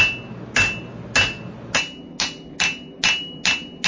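Blacksmith's hand hammer striking red-hot iron held in tongs on an anvil: about nine blows that quicken as they go, each leaving a short ring.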